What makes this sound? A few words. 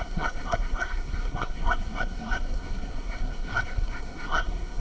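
goose honk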